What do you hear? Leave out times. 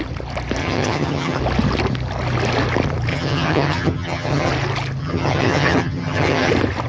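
Legs wading through a shallow river, the water sloshing and splashing with each stride.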